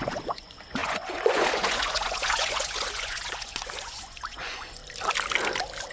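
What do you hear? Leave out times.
Water splashing and sloshing in several separate bouts, with quieter stretches between them.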